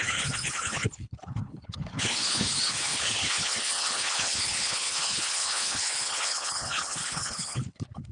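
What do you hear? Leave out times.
Angle grinder grinding a steel knife blade made from an old chisel plow, a steady grinding noise.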